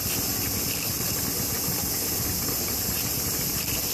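A steady hiss, with a few faint soft scrapes and ticks as a steel spoon scoops flour from a bag and tips it into a steel bowl.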